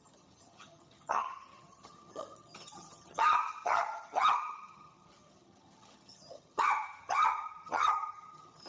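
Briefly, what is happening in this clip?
Puppy barking in short, high-pitched barks that drop in pitch, coming in bunches of two to four with pauses between.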